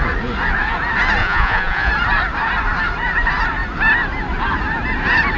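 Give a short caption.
A huge flock of snow geese calling all at once.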